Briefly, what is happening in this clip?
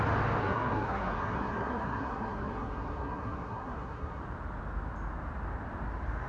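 Nearby road traffic.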